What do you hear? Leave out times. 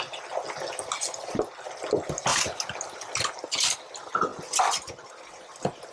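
Irregular clinks and knocks of a spoon against a stainless saucepan and a cooker pot, with wet sounds of tomato sauce being stirred and spooned.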